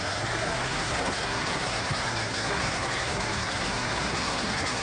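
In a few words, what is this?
dragster engine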